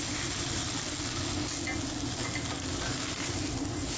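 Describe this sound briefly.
Cleaver slicing onion on a wooden cutting board.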